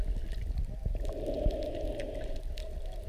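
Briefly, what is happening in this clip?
Water heard underwater, muffled by a camera housing just below the surface.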